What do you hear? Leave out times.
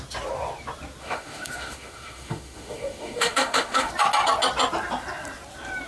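Red junglefowl clucking: scattered soft clucks and clicks.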